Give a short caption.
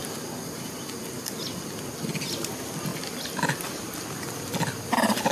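Macaques giving short calls.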